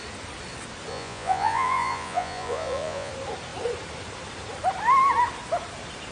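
A dog's short whining calls, each rising and falling in pitch, the two loudest about one and four and a half seconds in, with softer ones between.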